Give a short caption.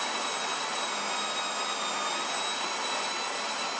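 Electric meat grinder running steadily with a high motor whine as it pushes chicken skin, onion and garlic through a 3 mm plate.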